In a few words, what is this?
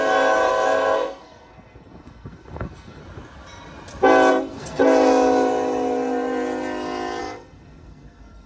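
train horn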